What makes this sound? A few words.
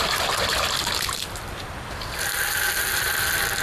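fill valve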